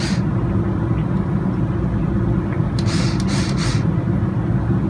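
Steady low hum of room tone, with two short scratchy rustles, one at the start and one about three seconds in, as a rubber RC crawler tire is worked onto its beadlock rim by hand.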